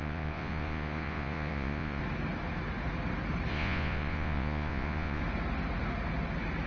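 Blanchard 72HD-120 rotary surface grinder running under power: a steady low hum under an even mechanical rush, with a brief sharper hiss about three and a half seconds in.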